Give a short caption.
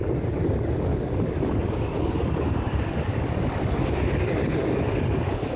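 Road traffic: cars and motorcycles passing close by one after another, their tyres and engines swelling and fading.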